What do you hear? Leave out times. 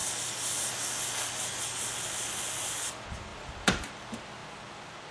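Aerosol carburetor cleaner spraying through its thin extension straw into a small two-stroke carburetor's ports, flushing dirt out of the passages.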